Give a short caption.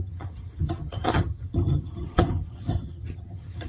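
Paperboard jigsaw puzzle pieces slid and rubbed across a tabletop, with light clicks as pieces are picked up, set down and pressed together.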